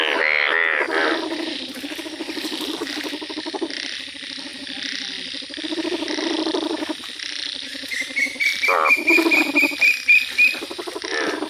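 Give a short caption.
A chorus of male Indian bullfrogs in breeding colour, yellow with blue vocal sacs, giving loud pulsed croaks in quick runs.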